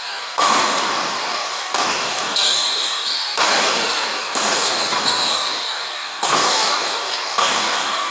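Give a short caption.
Badminton rally.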